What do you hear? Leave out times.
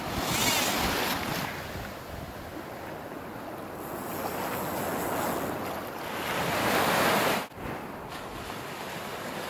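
Ocean surf washing and breaking around a wader, with wind buffeting the microphone.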